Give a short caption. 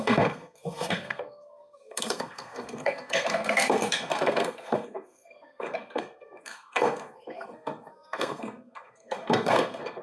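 Hard plastic parts of an RO water purifier being handled and fitted: irregular knocks, clicks and rattles of the filter cartridge housings and push-fit tubing being pushed into place.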